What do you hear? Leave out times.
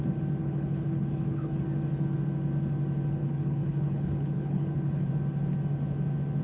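Steady cabin drone of an Airbus A319 taxiing: a low hum from the engines at taxi power, with several steady tones above it.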